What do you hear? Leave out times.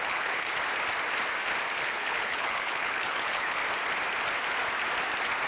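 A large audience applauding, dense and steady.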